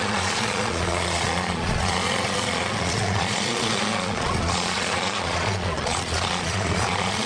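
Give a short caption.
Demolition derby car engines running hard through open exhaust stacks, revving up and down over and over as the cars push against each other in the dirt.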